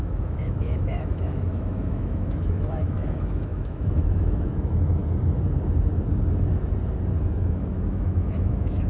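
Steady road and engine noise inside a car cabin at highway speed, a low rumble that gets a little louder about halfway through.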